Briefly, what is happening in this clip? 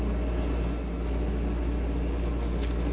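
Steady low hum.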